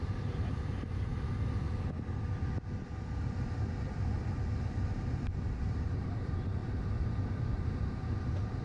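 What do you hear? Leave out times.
Steady jet whine and rumble heard inside the cabin of a CRJ-900 regional jet on the ground, with a couple of brief dips in level.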